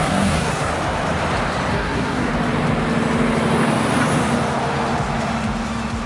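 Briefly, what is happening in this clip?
Articulated trucks driving past one after another, a mix of engine hum and tyre noise.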